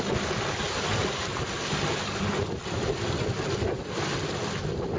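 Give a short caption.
Wind buffeting the microphone over choppy sea water, with a steady low hum underneath.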